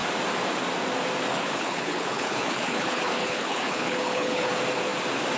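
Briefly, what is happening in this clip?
Kobe Municipal Subway train running, a steady, loud rushing of wheels and air with a faint tone that comes and goes.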